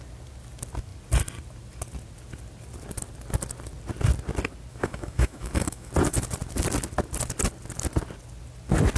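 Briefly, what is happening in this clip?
Hands handling the small plastic pieces of a Lotta Looks doll while swapping its look.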